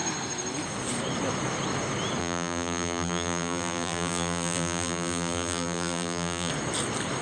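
Steady rush of a fast, flood-swollen river, with insects keeping up a high pulsing trill over it. A short rising chirp repeats about once a second, and there is a single sharp click about halfway through.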